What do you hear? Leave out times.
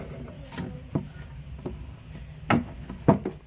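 Scattered sharp clicks and knocks of small plastic Littlest Pet Shop figures being picked up, moved and set down on a shelf, with bumps from handling the camera.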